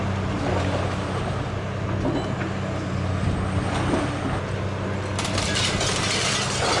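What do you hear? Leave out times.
Caterpillar 345C hydraulic excavator's diesel engine running steadily as its demolition grapple tears into a brick wall.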